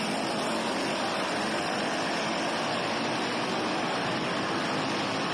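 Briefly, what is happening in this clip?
Several pull-start racing minibikes' small engines running together on the track, a steady, loud, overlapping drone that wavers in pitch as the riders work the throttle, echoing in the arena hall.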